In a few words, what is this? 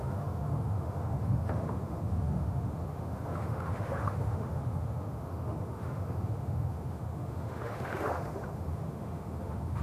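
lake waves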